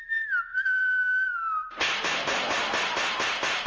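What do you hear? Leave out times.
A whistled tune of held notes with small slides between them.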